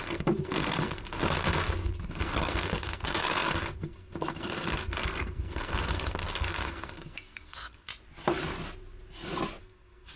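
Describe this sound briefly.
Wooden rolling pin crushing pieces of dyed gym chalk: a dense, gritty crunching.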